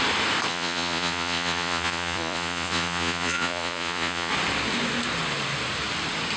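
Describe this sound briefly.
Hailstorm: steady hiss of heavy rain and hail coming down, with a few sharp knocks of hailstones striking.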